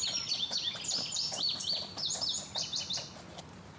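A songbird singing a fast, jumbled run of high chirps and downward-sliding notes that stops about three and a half seconds in. Under it, the faint, evenly repeated rasp of a triangular file notching the edge of a box turtle's shell.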